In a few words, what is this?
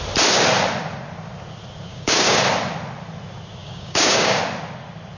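rifle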